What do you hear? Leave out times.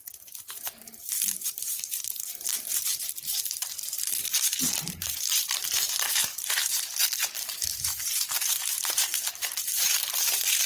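A crinkly plastic candy wrapper being twisted, torn and peeled off a small lollipop by hand: continuous dense crackling and rustling with many small sharp crackles.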